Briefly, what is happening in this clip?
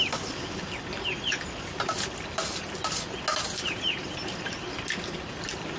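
A metal spoon clinking and scraping on a steel plate as a meal is eaten, in scattered sharp clicks at irregular intervals. Chickens cluck and chirp in the background.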